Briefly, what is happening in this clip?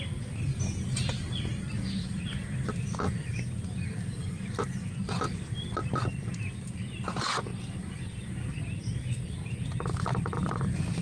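Fingers scooping spiced filling from a steel plate and pressing it into hollowed pointed gourds, giving scattered light clicks and taps against the metal.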